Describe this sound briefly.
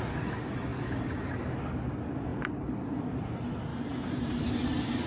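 Small electric RC truck driving over concrete: faint, steady motor and tyre noise.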